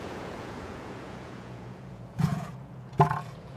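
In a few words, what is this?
elephant seal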